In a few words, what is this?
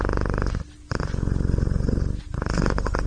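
cat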